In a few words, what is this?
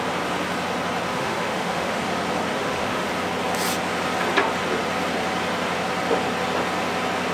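welder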